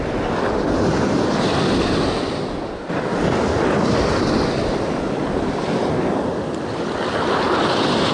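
Small sea waves breaking and washing up over a sandy beach, the surf swelling and ebbing every few seconds, with wind buffeting the microphone.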